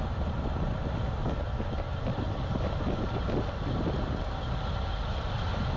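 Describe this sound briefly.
Steady wind noise on a GoPro microphone while riding a road bike, over the hiss of the tyres on the road.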